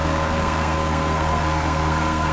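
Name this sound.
machine hum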